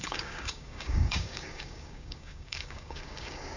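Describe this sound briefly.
Light clicks and rustles of an archer handling a traditional longbow and a feather-fletched wooden arrow between shots: the arrow is brought up and nocked on the bowstring.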